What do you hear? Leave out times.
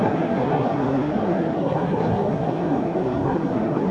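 Steady rushing noise of sea surf on a rocky shore, mixed with wind.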